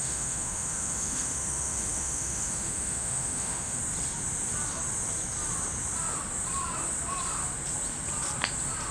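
Cicadas singing steadily in a high band, with the light scattered tinkling of many small bell-shaped metal furin wind chimes stirring on their wires, and one sharper clink about eight and a half seconds in.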